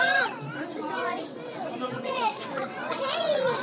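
Several children's voices chattering and calling out over one another, with no single clear speaker.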